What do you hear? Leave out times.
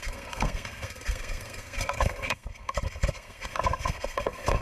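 Off-road motorcycle engine running at low speed over a rocky dirt track, with frequent knocks and rattles as the bike jolts over the stones.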